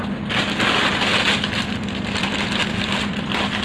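Plastic chocolate bag crinkling and rustling as it is handled, loudest in the first two seconds, over a steady low hum.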